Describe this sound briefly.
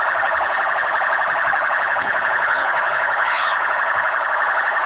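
A loud, steady alarm tone that holds unbroken throughout.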